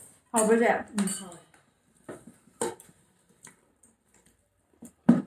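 Several sharp, separate clinks and taps against a ceramic dinner plate as food is picked up from it, the loudest near the end.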